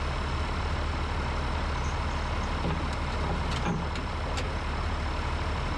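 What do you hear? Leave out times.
Farm tractor engine running hard under load while pulling a weight-transfer sled, a loud steady drone.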